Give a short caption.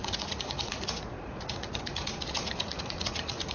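Fast typing on a Gigabyte Aorus 15G laptop's Omron mechanical keyboard.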